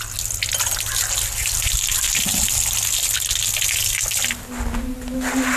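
Water running from a wall tap and splashing onto a concrete floor as hands are rinsed under the stream, with small irregular spatters. It stops abruptly about four and a half seconds in.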